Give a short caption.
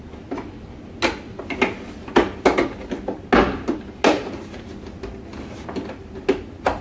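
Hard plastic parts of a Philips FC9924 vacuum cleaner's housing clicking, knocking and snapping as they are handled and fitted together by hand. The strokes are scattered and irregular.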